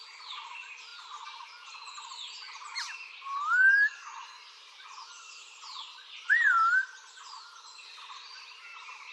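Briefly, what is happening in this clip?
Recorded birdsong: several birds chirping and trilling together.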